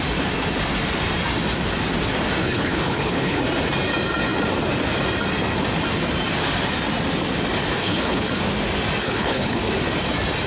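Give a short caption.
Freight train coming through a grade crossing. A low rumble builds.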